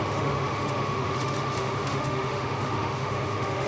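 Machinery running steadily: a rapid low drone with a constant high whine over it.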